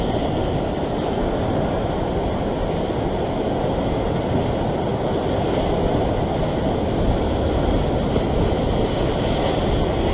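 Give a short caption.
Ocean swell washing over the rocks below, a steady rushing with no breaks, mixed with wind rumbling on the microphone.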